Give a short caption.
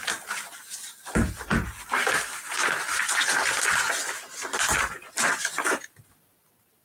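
A couple of heavy thumps and some knocks close to the microphone.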